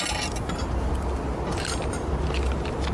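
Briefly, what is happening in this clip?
Light metal clinks and rattles of a steel-rod grill rack and black iron plate being handled and set down, a few short sharp clinks spread through.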